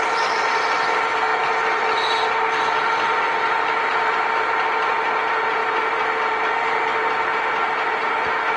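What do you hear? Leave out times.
Metal lathe running at a steady speed, its gearing giving a steady whine of several pitches.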